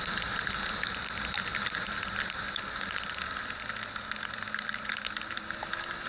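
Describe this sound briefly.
Motorcycle under way.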